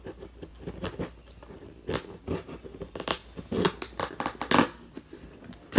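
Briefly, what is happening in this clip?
Packing tape being cut and torn open on a cardboard shipping box: irregular scratching, slitting and tearing strokes.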